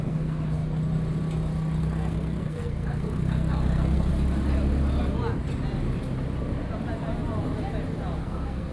Xinxing Rd., Banqiao Dist., New Taipei City - Walking through the traditional market
Walking in the traditional market
Sony PCM D50+ Soundman OKM II